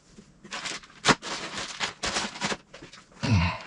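Plastic kit parts bags crinkling and rustling as they are handled, in a run of short bursts with a sharp click about a second in.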